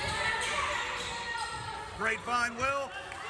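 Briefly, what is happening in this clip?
Basketball being dribbled on a hardwood gym floor, repeated bounces under a steady wash of players' and spectators' voices, echoing in a large gym.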